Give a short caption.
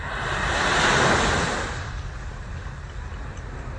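Small waves breaking and washing up a sandy beach.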